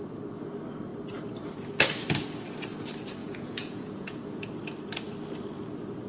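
Light clicks and taps of small frame parts and screws being handled at a workbench, with a sharp knock about one and a half seconds in and a smaller one just after, over a steady low hum.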